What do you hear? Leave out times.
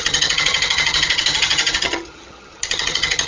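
Turning tool cutting the bark-edged rim of a spinning stacked basswood blank on a wood lathe: a rapid, even chatter of an interrupted cut, in three passes with short pauses between them, the lathe humming steadily underneath.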